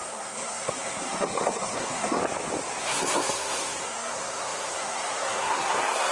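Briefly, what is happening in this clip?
Keikyu electric commuter trains running past on a curved stretch of track, their noise swelling loud as each goes by. A quieter middle stretch has the clickety-clack of wheels over rail joints as a train approaches, and it swells again to a loud pass late on.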